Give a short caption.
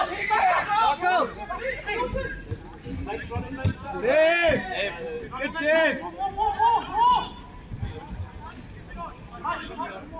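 Men shouting and calling to each other during a five-a-side football game.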